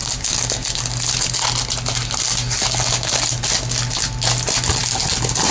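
A hockey card pack's wrapper crinkling and tearing as it is ripped open: a dense run of crackles lasting several seconds, with one sharp crackle near the end.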